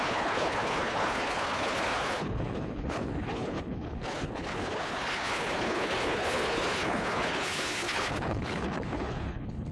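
Freefall wind rushing over the camera microphone during a tandem skydive, a loud, steady roar. Near the end it begins to thin and drop as the parachute opens.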